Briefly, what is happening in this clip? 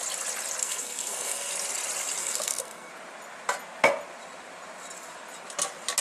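Water poured into a metal rice cooker pot to steam vegetables.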